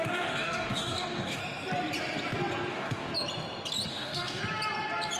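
A basketball being dribbled on a hardwood court, with sneaker squeaks and players' calls in a large, mostly empty arena.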